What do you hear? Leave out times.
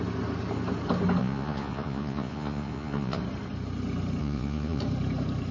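CAT 302.7D mini excavator's diesel engine running steadily while the machine tracks along and slews its upper structure round.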